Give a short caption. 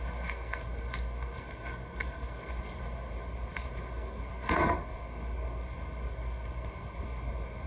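Small handling noises: quiet scattered taps and rustles.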